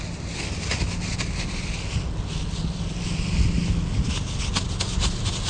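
Wind buffeting the microphone with a steady low rumble, and a thin plastic bag crinkling on and off as it is handled, most about half a second in and again near the end.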